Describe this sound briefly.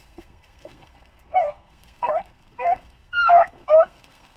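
Beagles giving voice in short, yelping bays while trailing a rabbit's scent.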